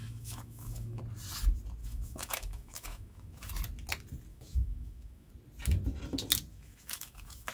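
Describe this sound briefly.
Opaque grey wrapper around a photo print being torn open and crinkled, with scattered short crackles.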